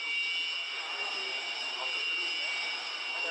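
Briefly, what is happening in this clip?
Twin Lyulka AL-31F turbofans of a Sukhoi Su-27UB at taxi power: a steady high-pitched whine made of several tones over a rushing hiss.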